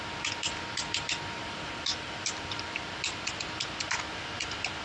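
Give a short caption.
Computer keyboard being typed on.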